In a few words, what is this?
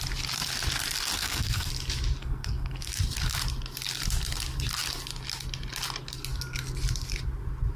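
plastic bag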